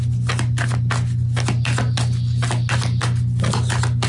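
Deck of tarot cards being shuffled by hand: a quick, irregular run of light card clicks and flicks, over a steady low hum.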